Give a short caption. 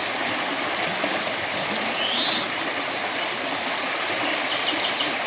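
Swollen stream flowing steadily, a continuous rushing of water, with a few faint, short, high-pitched chirps over it.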